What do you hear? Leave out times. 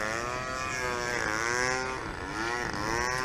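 Electric RC model of the Rare Bear racer on a 6S battery.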